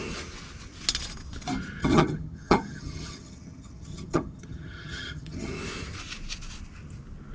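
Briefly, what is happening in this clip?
Metal exhaust tubing being handled and worked by hand: rubbing and scraping strokes with several sharp knocks and clanks.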